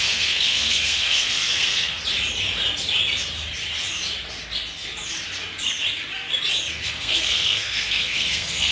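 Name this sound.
budgerigar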